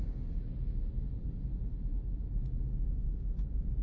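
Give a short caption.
Car cabin noise while driving at speed: a steady low rumble of the engine and tyres on the road, with a few faint ticks.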